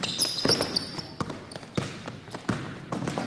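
Basketball dribbled hard on a hardwood gym floor: irregular bounces and footfalls. Sneakers squeak sharply from about half a second to half a second in as the players drive to the basket.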